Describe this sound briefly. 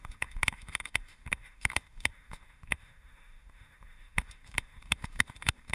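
Rapid clicking and rattling of an action camera mounted on a dog's harness, jostled with every step as the dog trots, with low rumble from the mount.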